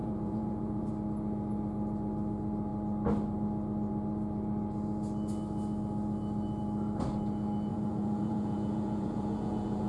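Class 158 diesel multiple unit's underfloor diesel engine idling steadily while the train stands in the station, heard from inside the carriage, with two brief knocks about four seconds apart.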